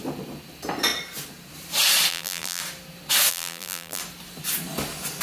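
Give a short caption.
Scattered knocks and clinks of things being handled.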